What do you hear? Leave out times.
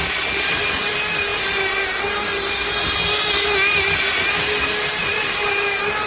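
The ESU LokSound 5 sound decoder of a Kato N-gauge TGV Sud-Est model plays electric traction-motor whine through its small speaker. The pitch rises as the train speeds up.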